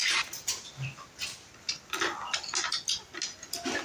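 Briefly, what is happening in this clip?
Forks and spoons clicking and scraping on china plates during eating, in an irregular run of small taps.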